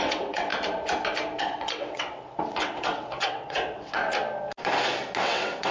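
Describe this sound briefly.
Hand hammer striking a steel plate clamped to a bench, bending it to shape in a long run of blows.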